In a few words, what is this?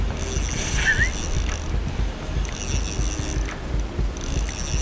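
fishing reel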